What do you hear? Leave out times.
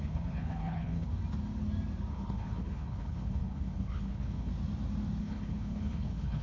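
A Ford SVT Lightning's supercharged V8 and a Mustang's engine idling at the drag-strip start line.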